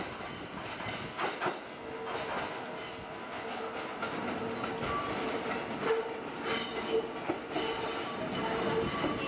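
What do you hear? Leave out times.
Kintetsu electric trains at a station platform.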